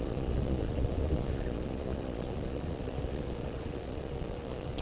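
Bush ambience: a high, thin insect chirp pulsing evenly about four times a second over a low steady rumble, with one short falling call near the end.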